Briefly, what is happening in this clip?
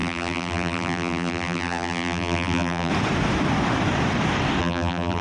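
Ocean surf breaking and washing in, with wind rumbling on the microphone.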